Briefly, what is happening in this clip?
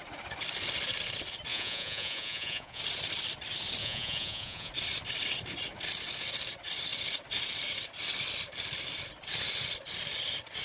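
A steel lathe tool cutting into a large spinning log: a rough, continuous scraping of metal on wood, broken by many brief gaps as the tool lifts off.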